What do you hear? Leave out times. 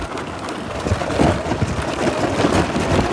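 Wind buffeting the microphone in a low rumble over the irregular crackle of scooter tyres on loose ground, while an electric scooter is ridden off-road.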